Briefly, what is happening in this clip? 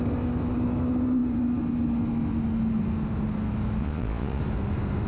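BMW S1000R inline-four engine under way at speed, holding a steady, fairly high note.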